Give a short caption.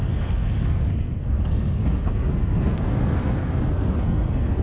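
Steady heavy wind buffeting on the microphone of a camera mounted on a moving motorcycle, a dense low rumble that holds at one level throughout.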